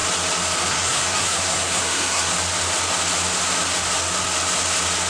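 Tour boat's engine running steadily at cruising speed, a constant low hum, under the even rush of water along the hull.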